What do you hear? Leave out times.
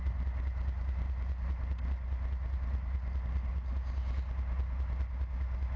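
Norfolk Southern diesel locomotive rolling slowly past close by, its engine and wheels giving a steady deep rumble.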